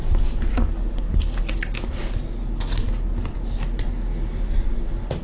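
Trading cards being handled and set down on a table mat: faint, scattered light clicks and taps.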